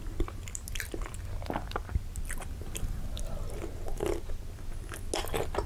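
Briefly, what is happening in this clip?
A person chewing soft ravioli close to the microphone, with many short, wet mouth clicks and smacks.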